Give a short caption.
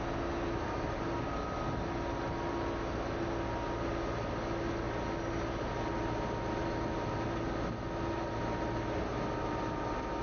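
Steady diesel engine drone of a river push-tug pushing a barge, a few held tones over an even rush of noise.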